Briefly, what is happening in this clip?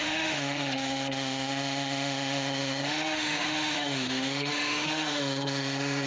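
Stihl MS 880 chainsaw, a large two-stroke, running at full throttle under load as it mills along an oak log in a chainsaw mill.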